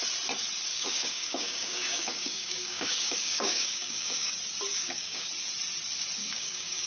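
Chicken pieces and ground masala sizzling in a nonstick pot as a spatula stirs them, with scattered knocks and scrapes of the spatula against the pan.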